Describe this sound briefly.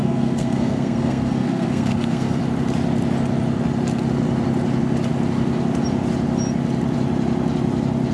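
Boat's diesel engine running steadily close by: a loud, even low drone with a constant hum that does not rise or fall.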